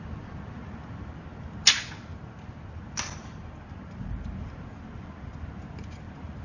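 Two sharp clicks of hard parts being set down and fitted on the aluminium plate of a vacuum laminating machine's chamber, a little over a second apart, the first the louder, over a steady low hum.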